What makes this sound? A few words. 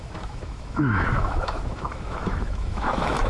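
boat gear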